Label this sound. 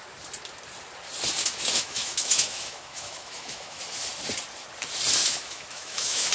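rustling brush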